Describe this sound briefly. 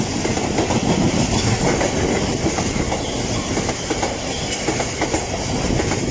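Freight train of bogie tank wagons rolling steadily past over a level crossing, the wheels and bogies clattering continuously along the rails.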